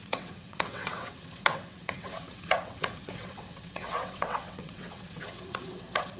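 Spatula stirring and scraping rice in a nonstick pan, with irregular taps and scrapes over a light sizzle: the rice is being fried in ghee for pulao. A steady low hum runs underneath.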